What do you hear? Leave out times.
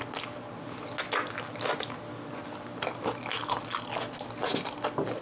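Close-miked crunching and chewing of sauce-glazed fried chicken legs and wings, with many sharp, crisp crackles of the fried skin all through.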